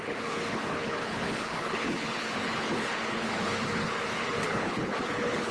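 Heavy diesel machinery running steadily: a Hitachi ZAXIS 350H hydraulic excavator working as it loads dirt into a dump truck.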